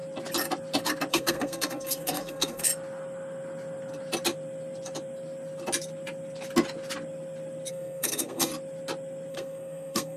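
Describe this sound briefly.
Wrench on the drawbar of a Tormach PCNC 1100 mill, loosening the R8 collet.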